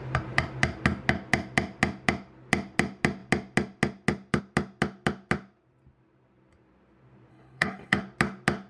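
Brass rod tapped into a drilled hole in a wooden base, using pliers as a hammer: a run of sharp metal taps about four a second for some five seconds, a pause, then another quick run of taps near the end. The rod is a snug fit in the hole.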